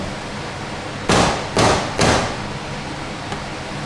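Three sharp smacks about half a second apart, starting about a second in: a hand striking the rear diffuser to seat it onto the Dodge Charger's rear bumper.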